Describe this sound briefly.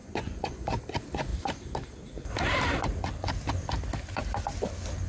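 Wooden pestle pounding chillies in a clay mortar.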